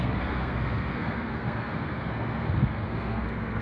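Steady outdoor noise: wind rushing over a phone's microphone, with a constant low rumble.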